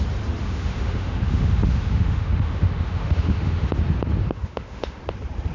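Wind buffeting a phone's microphone outdoors: a steady low rumble. About four seconds in comes a quick run of about six light clicks, a few per second.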